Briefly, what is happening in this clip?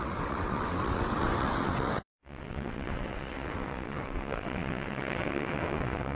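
Sea waves surging and washing over rocks, with wind on the microphone.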